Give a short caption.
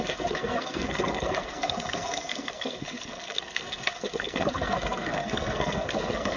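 Underwater sound of a scuba diver breathing through a regulator.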